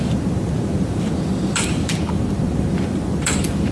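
A walking cane tapping as it is planted on a carpeted floor: sharp clicks roughly every one and a half seconds, several in close pairs, over a steady low hum.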